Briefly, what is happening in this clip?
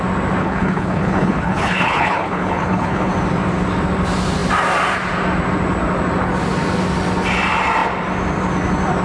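Egg tray (pulp moulding) production line running.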